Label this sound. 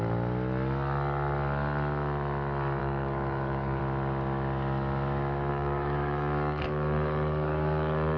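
scooter engine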